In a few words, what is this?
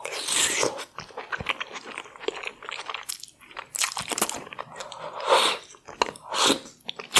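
chewing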